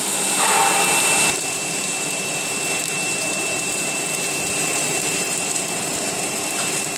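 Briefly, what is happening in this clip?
Automatic submerged-arc welding machine at work on a steel beam: a steady mechanical hiss with a thin constant high whine.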